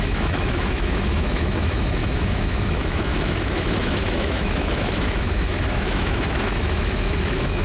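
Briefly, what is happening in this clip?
Tour helicopter in flight with its doors off: steady loud rotor and engine noise mixed with wind rushing over the microphone.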